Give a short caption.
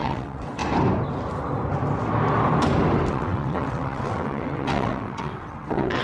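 Repeated knocks and clatters of metal frames being handled, an awning frame being pulled into place and a metal café chair with wooden slats being carried.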